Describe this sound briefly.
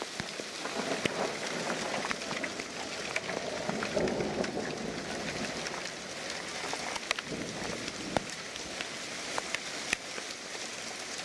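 Hail storm: hailstones and rain pelting pavement and ground, a dense steady hiss with many sharp ticks of single stones striking.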